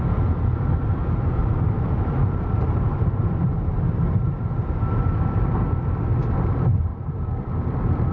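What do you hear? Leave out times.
Steady road and engine noise heard from inside a car cruising at highway speed.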